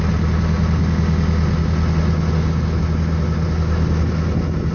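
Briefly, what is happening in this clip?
A boat's engine running steadily with a low hum, heard from on board over wind and water noise.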